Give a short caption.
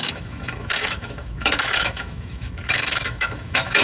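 Ratchet wrench clicking in quick runs as the bolts holding the evap canister are backed out.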